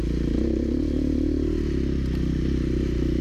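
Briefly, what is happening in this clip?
Husqvarna four-stroke single-cylinder dirt bike engine running steadily under throttle, with an occasional sharp knock.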